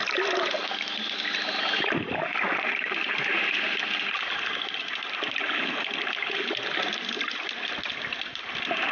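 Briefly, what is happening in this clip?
Water sloshing and gurgling against a camera held underwater while snorkelling.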